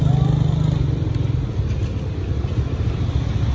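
Low drone of a motor vehicle engine running, fading about half a second in and growing louder again near the end.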